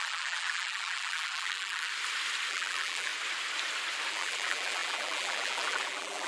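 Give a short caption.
Steady rush of a shallow stream spilling over rock ledges in small cascades and churning in pools.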